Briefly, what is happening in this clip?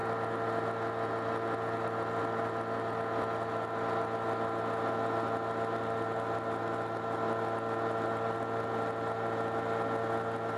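Sky Arrow light aircraft's engine and pusher propeller running steadily in flight, heard from inside the cockpit as a constant drone.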